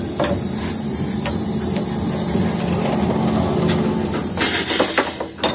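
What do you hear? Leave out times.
Metal lathe running with a steady hum, broken off and resumed several times.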